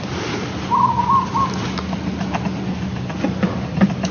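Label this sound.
monkey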